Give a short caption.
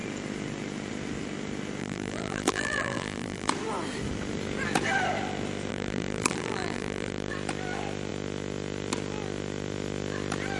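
A long tennis rally on a grass court.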